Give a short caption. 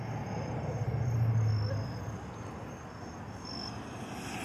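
Night insects, most likely crickets, chirping in a steady high-pitched pulsing chorus.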